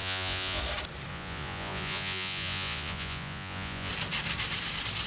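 Handheld angle grinder grinding the rubber tread of a large 29.5R25 loader tyre, with a steady, rough grinding noise. A deep low hum drops out about half a second in.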